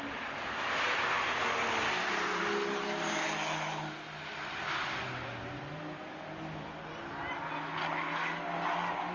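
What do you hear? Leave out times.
Cars driven hard through a race-track corner one after another: engines revving and changing pitch, with tyres squealing.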